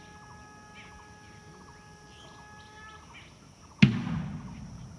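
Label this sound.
birds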